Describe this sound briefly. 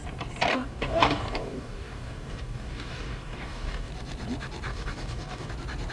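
Soft scratching and rubbing of a pencil and hands working over watercolour paper, with scattered small ticks.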